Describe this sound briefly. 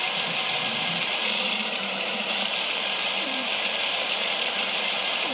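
Mould King 11012 motorised building-block roller coaster running, a steady mechanical whir and rattle.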